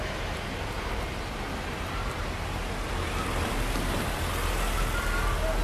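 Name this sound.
traffic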